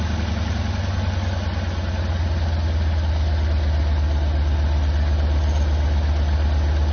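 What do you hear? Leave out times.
North American Harvard's Pratt & Whitney Wasp radial engine idling on the ground with a deep, steady note.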